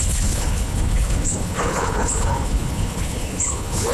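Outdoor background sound: a few short, high chirps, and an animal calling about two seconds in and again near the end.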